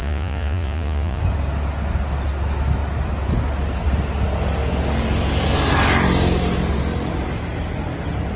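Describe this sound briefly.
City street traffic: a steady low rumble of engines, with a few short high squeaks.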